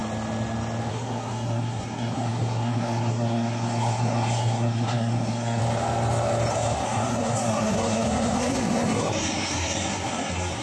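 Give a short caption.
Green corn stalk silage crusher running and chopping stalks, a steady machine din.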